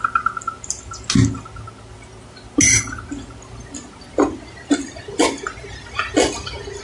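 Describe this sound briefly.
Close-up eating sounds: a metal fork tapping and clicking against a plate as spaghetti is twirled, mixed with chewing and mouth clicks. About a dozen separate sharp clicks.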